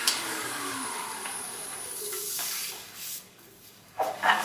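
A wood lathe switched off with a click: its motor whine falls in pitch as the lathe and bowl blank coast down, and the running hiss fades away. A couple of short handling sounds come near the end.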